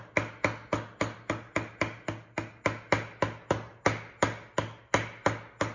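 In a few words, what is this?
hammer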